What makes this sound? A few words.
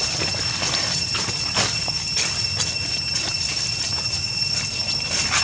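insect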